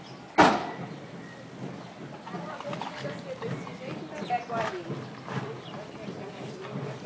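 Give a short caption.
Outdoor backyard ambience.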